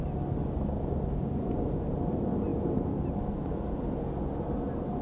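Steady low rumble of an H5 series Shinkansen train running along an elevated viaduct, with a faint steady whine above it.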